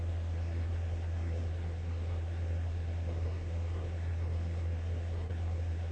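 Steady in-cabin drone of a single-engine light aircraft's piston engine and propeller in flight: a constant low hum with an even hiss of airflow over it.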